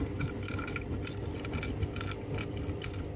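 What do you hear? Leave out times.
Zanussi ZWF16581W front-loading washing machine in its main wash: the drum motor gives a steady low hum while the wet laundry sloshes as it tumbles. Frequent light clicks and rattles run through it as items knock against the drum and door glass.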